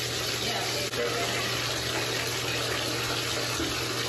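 Bathtub faucet running, a steady unbroken stream of water pouring from the spout into the tub.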